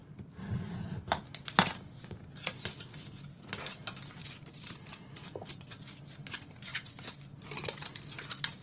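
Thin photo card being scored along a plastic set square and then folded by hand: paper rustling and crinkling with scattered sharp taps and clicks of the tool and set square on the cutting mat, the loudest about one and a half seconds in.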